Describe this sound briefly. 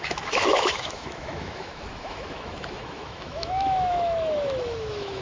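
Steady rush of river water through a rapid.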